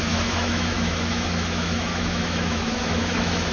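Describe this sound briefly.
Excavator engine running at a steady pitch.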